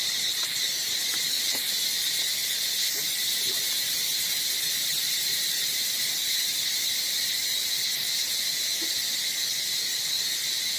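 A steady, high-pitched insect chorus drones without a break, with a few faint short squeaks here and there.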